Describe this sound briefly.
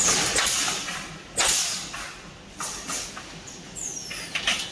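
Wooden pallet nailing machine at work: many sharp knocks from its pneumatic nailing heads and from wooden boards being dropped into the jig, with bursts of air hiss.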